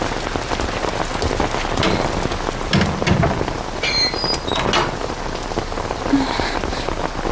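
Steady rain falling on pavement, with a few louder drops or taps about two, three and five seconds in.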